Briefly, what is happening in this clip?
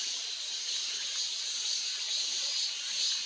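Steady high hiss of outdoor ambience at a clear mountain stream.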